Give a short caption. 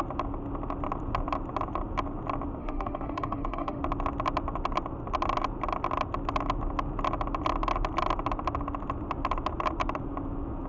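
Road and engine noise of a vehicle cruising on a highway, heard from inside the cabin as a steady drone.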